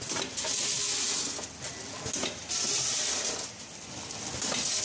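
Measuring-cup vertical packing machine running through its cycle: a hiss that swells and fades about every two seconds, with a clatter of clicks as crisp corn snack pieces drop through the stainless funnel.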